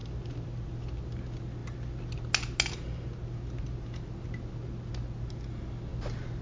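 Small ticks and clicks of a T25 Torx driver and a fairing screw being handled, with two sharp metallic clicks close together about two seconds in, over a steady low hum.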